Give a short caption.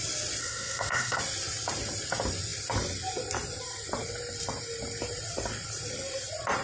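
Wooden spoon knocking and scraping against an earthenware tagine as meat and onions are turned.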